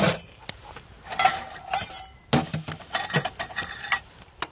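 A metal ladle clinks and scrapes in a metal mess tin while soup is ladled out into a bowl: a string of irregular knocks, the first the loudest, some ringing briefly.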